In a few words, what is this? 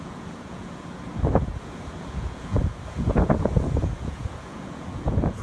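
wind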